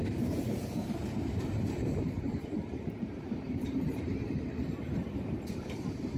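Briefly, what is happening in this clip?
Electric multiple unit (EMU) local train approaching and running past alongside the platform.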